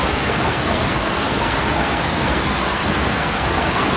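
Steady, even rush of falling water, with no breaks or changes.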